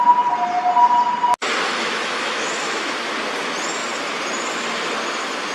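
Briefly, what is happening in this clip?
Emergency vehicle siren going past: a wail that falls, rises and falls again.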